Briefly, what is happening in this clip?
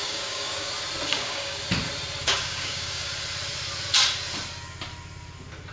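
Tyre-shop work on a motorcycle wheel.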